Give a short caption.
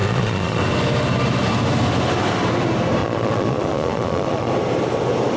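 A Class 66 diesel locomotive's two-stroke V12 engine drones louder as it approaches.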